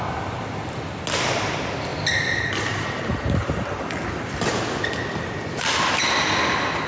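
Badminton rally: rackets striking the shuttlecock with sharp cracks, shoes squeaking on the court surface and footfalls thudding. The loudest hit comes about five and a half seconds in, as the near player leaps into a jump smash.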